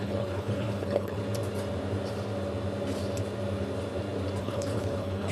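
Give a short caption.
Steady low mechanical hum, with scattered soft clicks and squishes as gloved fingers pick up rice and sauced fried chicken.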